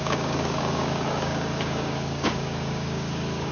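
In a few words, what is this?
log splitter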